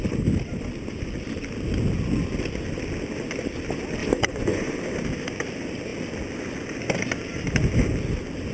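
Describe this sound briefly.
Heavy wind buffeting on the microphone: a dense, loud low rumble, broken by frequent sharp knocks and rattles.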